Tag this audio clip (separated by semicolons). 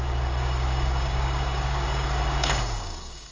ffwd; machine; reel; rewind; start; stop; tape